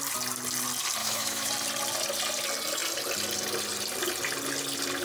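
Two streams of tap water running steadily at full flow, one from a Pureal under-sink filter's stainless drinking faucet and one from the kitchen tap, splashing into containers in a stainless-steel sink.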